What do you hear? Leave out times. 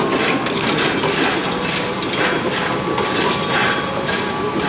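Raymond narrow-aisle reach truck being driven: its battery-electric drive whines, the pitch rising and falling, over a steady run of clicks and rattles.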